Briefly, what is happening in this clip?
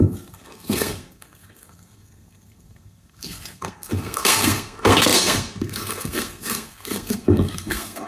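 Thick glossy slime being kneaded, folded and squeezed by hand in a glass dish: irregular wet squishes and sharp crackling clicks as it is pressed and stretched.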